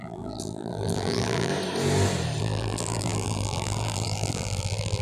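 Motor scooter engine approaching and growing louder, its pitch falling over the first couple of seconds, then running steady as the scooter rides past.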